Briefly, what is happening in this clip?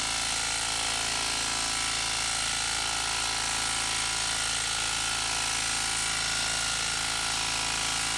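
Hilti cordless impact driver hammering steadily and without pause as it drives a 10-inch lag screw into a wood stump under heavy load.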